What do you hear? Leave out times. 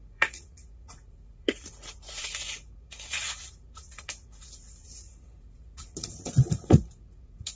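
Light kitchen handling sounds at a counter: scattered clicks and brief rustling as a plastic measuring cup is handled and set down.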